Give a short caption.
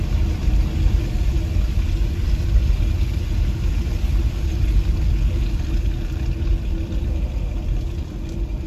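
Car interior driving noise: a steady low engine and tyre rumble on a slushy, snow-covered street, heard from inside the cabin.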